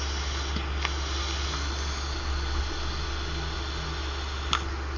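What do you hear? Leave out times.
A man drawing faintly on an e-cigarette fitted with a Mini BCC clearomiser tank.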